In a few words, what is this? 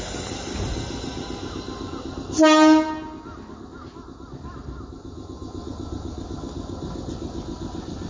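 train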